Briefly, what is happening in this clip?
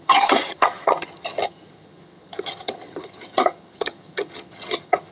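A metal screwdriver and pick clicking, scraping and prying at the small screws, bushings and metal plates of an old wooden carpet sweeper during disassembly.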